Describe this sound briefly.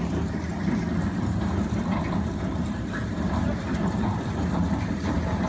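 Industrial shredder running under load, a steady motor and gear drone with continual crunching and cracking as its rotating blades tear up waste air-conditioner radiators.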